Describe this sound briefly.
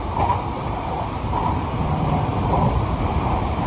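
Yokohama Municipal Subway Green Line 10000 series linear-motor train running, heard from inside its cab.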